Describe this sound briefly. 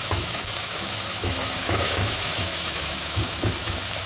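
Sliced onions and ginger-garlic paste sizzling in ghee in a non-stick pot while being browned. A wooden spoon stirs them, with irregular scrapes and taps against the pan.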